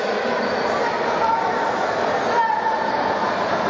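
Steady chatter of a large crowd of spectators in an indoor gym, many voices blending into a dense, even murmur.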